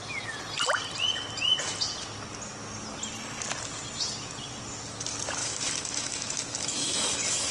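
A large snapping turtle surfacing and stirring the water, with splashing and sloshing building from about five seconds in. A short sharp sound comes about a second in, and birds chirp in the background.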